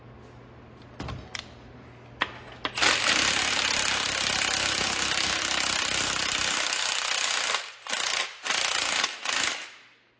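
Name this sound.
impact wrench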